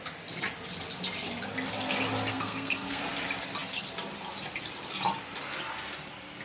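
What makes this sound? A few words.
water tap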